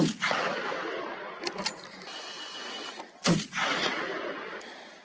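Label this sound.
gunshot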